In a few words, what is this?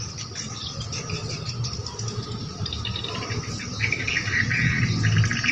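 chirping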